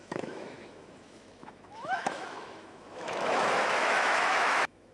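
Tennis ball struck by a racket on a grass court, with a player's short grunt on the shot: a sharp hit about a third of a second in, then a second hit about two seconds in with a shout that rises in pitch. Then the crowd applauds loudly for about a second and a half, and the applause cuts off suddenly.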